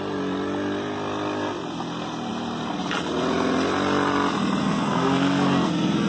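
1986 Suzuki LT50 ATV's small two-stroke engine running as it is ridden, its pitch rising and dipping over and over with the throttle, and growing louder about halfway through as the quad comes close.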